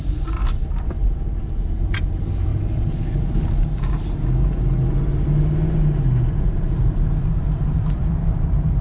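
Dodge Charger police car's engine heard from inside the cabin, pulling away from a stop, its note rising as the car picks up speed, with a single sharp click a little over one and a half seconds in. The owner hears a light knock from this engine under hard acceleration, which he suspects may be lifter knock, perhaps from the car sitting a long time.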